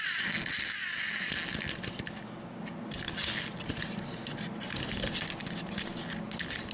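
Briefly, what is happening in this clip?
Plastic toy monster trucks being handled, clicking and clattering against each other.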